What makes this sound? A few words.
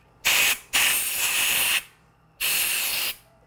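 air blow gun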